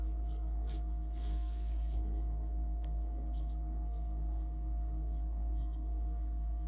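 Steady low electrical hum, with faint brief rustles of cotton crochet fabric being handled around a second or two in.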